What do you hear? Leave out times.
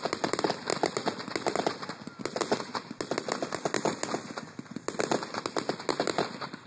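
Aerial fireworks going off in quick succession.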